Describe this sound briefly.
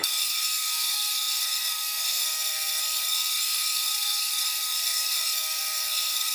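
Metal lathe running as it free-hobs the teeth of an acetal worm gear, the hob in the chuck driving the plastic blank round: a steady machine whine.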